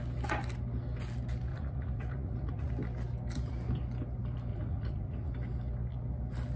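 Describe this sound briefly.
A person chewing and biting into a Polish sausage sandwich and French fries close to the microphone: irregular wet mouth clicks and soft crunching.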